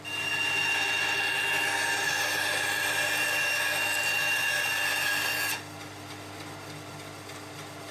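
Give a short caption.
Homemade wooden bandsaw driven by a reclaimed 2 hp electric mulcher motor, running at speed with a steady low hum.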